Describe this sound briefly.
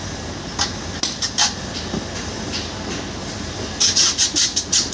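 Metal parts of a car's self-starter motor clicking and scraping in quick clusters as it is put back together by hand, the armature and end cap being fitted into the housing.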